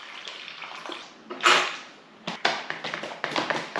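Water pouring from an enamel mug into a plastic stand-up food pouch, then one loud short clatter about one and a half seconds in, followed by the crinkling crackle of the pouch being handled.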